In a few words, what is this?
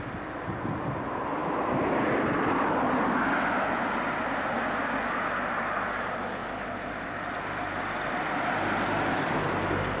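car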